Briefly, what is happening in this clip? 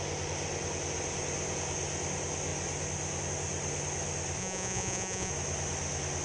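Hawker Sea Fury T20's Bristol Centaurus 18-cylinder sleeve-valve radial engine running steadily under power in flight, heard from inside the cockpit.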